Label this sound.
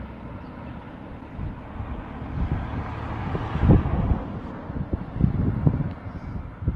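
wind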